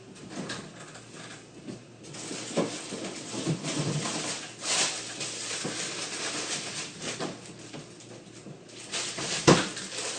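Kitchen handling noises: light clatter of dishes and rustling, with scattered clicks and a sharp knock just before the end.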